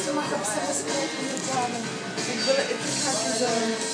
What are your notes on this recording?
praha, shopping mall, h&m, closing hour